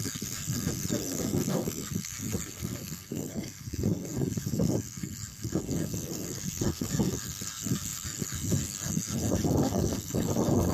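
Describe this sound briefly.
Spinning reel being cranked steadily, winding in line against a hooked fish that bends the feeder rod, with gusty wind rumbling on the microphone.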